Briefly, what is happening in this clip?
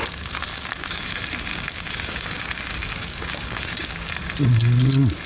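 Thick steak sizzling in a skillet set on a wood campfire, with the fire crackling in scattered small pops.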